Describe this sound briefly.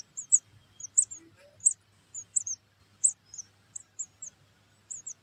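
Nestling birds begging.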